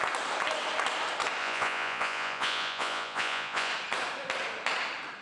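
Spectators clapping: dense, irregular hand claps that die away near the end.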